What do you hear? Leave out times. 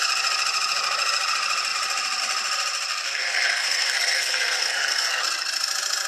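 Milling machine spindle turning a boring head in the cylinder bore of a model traction engine's cylinder block, boring it out to size.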